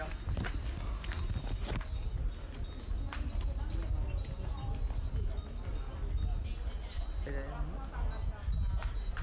Soundscapes > Urban
Bell Sounds, Temple in Bangkok, Thailand (Feb 23, 2019)
Metal bell sounds recorded in a temple environment in Bangkok, Thailand. Includes surrounding temple ambiance.